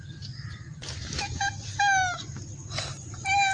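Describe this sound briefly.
A young tabby cat meowing repeatedly, about eight meows.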